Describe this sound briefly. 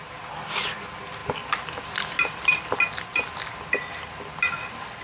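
Metal fork clinking and scraping against a plate as noodles are picked up.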